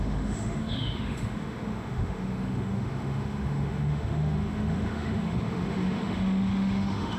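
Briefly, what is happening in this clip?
Heavy haulage truck's diesel engine working under the load of a locomotive on its trailer.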